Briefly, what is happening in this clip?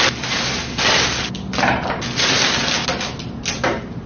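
Kraft paper and cellophane flower wrapping crinkling and rustling in several stretches, mixed with short sharp snips and clicks as flower stems are cut with scissors.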